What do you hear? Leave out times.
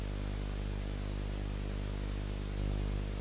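Steady electrical hum made of many evenly spaced tones, under an even hiss: a camcorder recording with its microphone unplugged, so only the recorder's own noise is heard.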